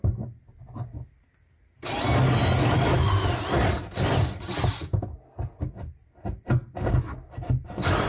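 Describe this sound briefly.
Black & Decker jigsaw cutting through a cabinet shelf in bursts: knocks and clicks of the saw being set against the wood.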